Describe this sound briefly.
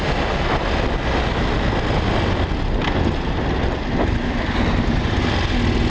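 BMW R45's air-cooled flat-twin boxer engine running under way, with heavy wind noise from riding.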